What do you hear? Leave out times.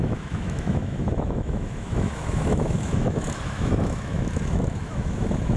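Wind buffeting the microphone while travelling on a vehicle, a rumbling, gusty noise with the vehicle's road noise underneath.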